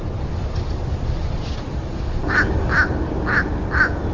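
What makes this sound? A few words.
crow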